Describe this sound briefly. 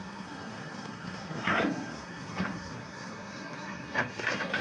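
Hitachi tracked excavator's engine running while its bucket works rocky ground, with irregular cracks and scrapes of breaking, shifting rock.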